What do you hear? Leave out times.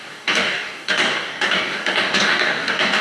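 Chinese barrel drums of a 24 Festive Drums troupe played softly with sticks.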